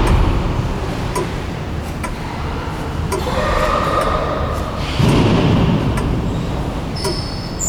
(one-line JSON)
{"title": "Heraklion, downtown, Agios Minas Cathedral - grandfathers clock", "date": "2012-09-28 12:16:00", "description": "a clock ticking away in the cathedral's main hall.", "latitude": "35.34", "longitude": "25.13", "altitude": "30", "timezone": "Europe/Athens"}